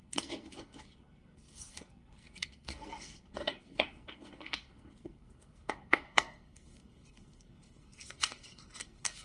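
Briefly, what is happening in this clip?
Tarot cards being shuffled and dealt onto a marble tabletop.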